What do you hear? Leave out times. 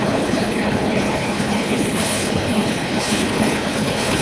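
Double-stack container train's well cars rolling past with a steady rumble of steel wheels on rail.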